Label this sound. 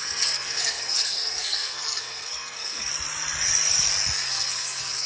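angle grinder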